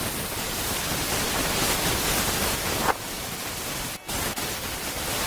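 Compressed-air gravity-feed spray gun spraying a heavily thinned paint top coat: a steady hiss of air and atomised paint, cutting out briefly once about two-thirds of the way through.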